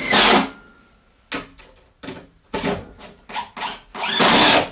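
Power drill driving 2-inch drywall screws into wood: two short bursts, about half a second at the start and about a second near the end, with light knocks of handling in between.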